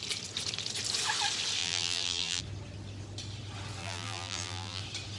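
Boiled eggs deep-frying in hot oil in an iron kadhai, a steady sizzle. About two and a half seconds in, the sizzle drops abruptly to a lighter level and a low steady hum comes in beneath it.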